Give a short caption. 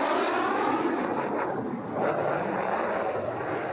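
Lockheed Martin F-35A Lightning II on a gear-down landing approach: its single Pratt & Whitney F135 turbofan gives a high, wavering whine over rushing jet noise.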